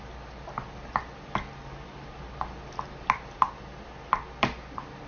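Wooden spoon knocking against a glass bowl while stirring rice in broth: about a dozen light, irregular taps.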